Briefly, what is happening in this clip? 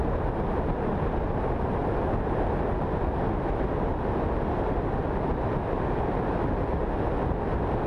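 Steady road and wind noise of a vehicle travelling at highway speed, an even, unbroken noise that holds at one level throughout.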